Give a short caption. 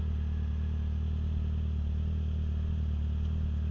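Yamaha motorcycle engine idling steadily.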